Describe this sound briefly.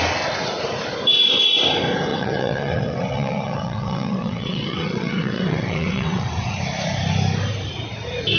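Road traffic with a low rumble and vehicle horns sounding several times.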